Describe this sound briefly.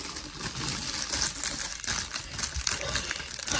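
Plastic wrapper of a trading-card packet crinkling and rustling as it is handled and opened.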